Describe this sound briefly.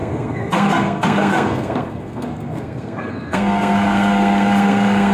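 Electric chain hoist lifting a load of steel discs on a chain sling.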